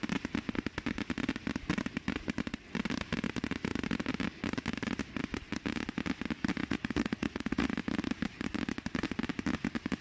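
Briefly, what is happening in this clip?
Aerial fireworks display.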